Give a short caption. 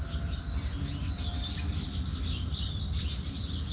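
Outdoor ambience.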